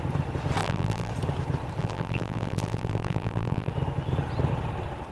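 Harley-Davidson motorcycle's V-twin engine idling with a low, pulsing beat, which cuts off about four and a half seconds in.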